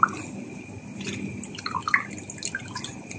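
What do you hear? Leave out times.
A half lemon squeezed and twisted on a fork, its juice and pulp dripping and splashing into a pot of salted water, with small wet squelches from the flesh. The drips and squelches come irregularly, many small ones in a row.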